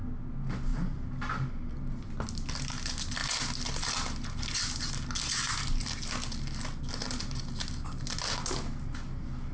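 Foil wrapper of a 2021 Panini Mosaic card pack being torn open and crinkled by hand, in a string of short crinkly bursts, loudest a little before and after the middle.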